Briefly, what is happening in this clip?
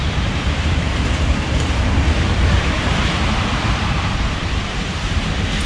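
Steady outdoor background noise, a low rumble and hiss.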